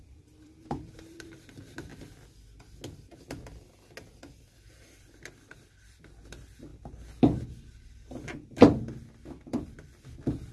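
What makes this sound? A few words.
hammer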